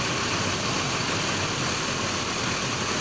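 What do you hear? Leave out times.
Diesel bus engines idling, a steady drone that holds level without revving or changing.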